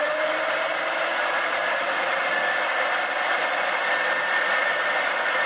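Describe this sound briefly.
Duck boat's engine running under way with a steady rush of wind and water.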